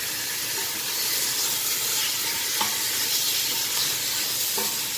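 Meat chunks sizzling as they sear with spices in a large stainless-steel pot, stirred with a wooden spoon; a steady frying hiss with a couple of light knocks.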